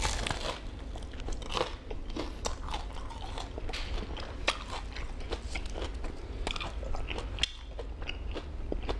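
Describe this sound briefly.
Close-up biting and chewing of a fried, sesame-coated Vietnamese rice-flour donut (bánh cam donut). Its crisp fried crust crunches in many small crackling clicks, over a low steady hum.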